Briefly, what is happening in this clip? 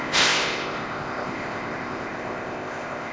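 A steady hum inside a Metrowagonmash 81-765 metro car standing at a platform.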